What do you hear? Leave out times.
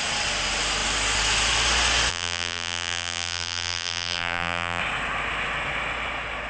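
MAN NL323F single-deck city bus passing close and pulling away on a wet road.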